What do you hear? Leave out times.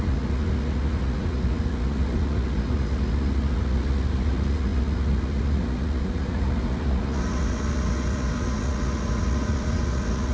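Steady low electrical hum with a faint hiss from a desktop computer rebooting.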